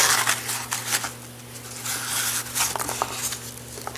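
Hands rummaging in a package: loose packing material rustles and crinkles and a small cardboard box is handled, with a burst of rustling at the start and scattered light clicks after. A steady low hum runs underneath.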